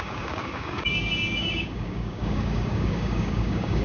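Road rumble and wind noise from riding a motorcycle on a highway, with a vehicle horn giving one short honk about a second in; the rumble gets louder about halfway through.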